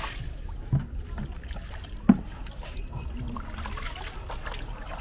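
Hands sorting wet scavenged meat scraps in a basin of liquid: wet dripping and small clicks of the pieces being handled, with two sharper knocks, the louder one about two seconds in.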